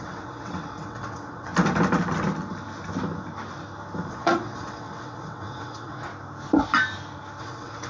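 Kitchen handling sounds from a silicone pastry brush, a steel bowl and a metal baking tray as oil is brushed over pizza dough. A short scraping rustle comes about one and a half seconds in, a light click near the middle, and two sharp knocks close together about six and a half seconds in, over a low steady hum.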